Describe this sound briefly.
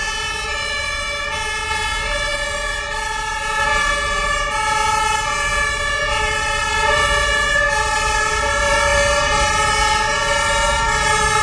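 Several fire engines' sirens sounding at once, their tones overlapping into one continuous, unbroken wail, with the low rumble of the trucks' engines beneath.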